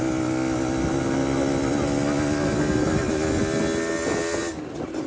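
Yamaha DT two-stroke motorcycle engine running under way at a steady pitch, heard from the bike itself; it gets quieter near the end.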